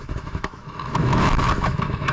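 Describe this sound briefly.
Steady wind rumble on an action camera's microphone aboard an outrigger boat.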